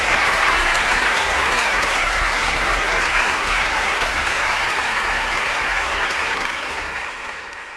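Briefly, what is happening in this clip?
Large audience applauding steadily.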